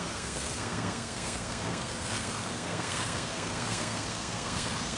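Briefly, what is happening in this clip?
High-pressure water jet from a pressure washer lance blasting grime off roof tiles: a steady loud hiss of spray.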